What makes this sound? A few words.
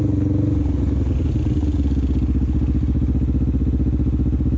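ATV engine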